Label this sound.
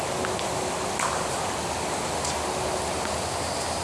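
tennis racket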